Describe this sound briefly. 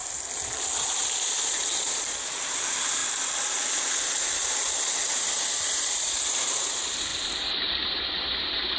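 Water from a garden hose spray nozzle running into a plastic bucket of laundry.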